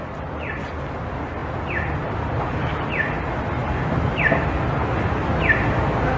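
A short, high, falling chirp repeats at an even pace, six times about a second and a quarter apart, over a low steady street rumble.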